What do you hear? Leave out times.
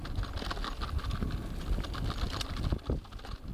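Rockrider XC50 mountain bike going fast downhill on a dirt trail: tyres rolling over loose ground and the bike rattling over bumps, with wind rumbling on the GoPro's microphone.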